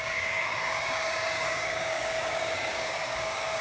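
Harbor Freight 1500-gallon-per-hour electric utility pump running steadily with a constant whine, pumping rain-barrel water out through a garden hose, with the hiss of the water spraying from the hose.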